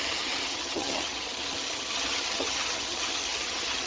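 Chicken pieces sizzling in oil in a nonstick frying pan as a wooden spatula stirs them, with a couple of light knocks of the spatula against the pan.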